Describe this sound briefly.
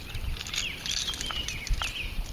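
Small birds chirping and twittering over a low rumble of wind on the microphone.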